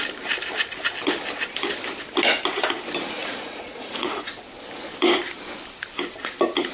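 A knife and metal tongs clicking and scraping against a plate while a cooked venison roast is sliced. There are scattered light clinks, with two sharper ones about two and a half and five and a half seconds in.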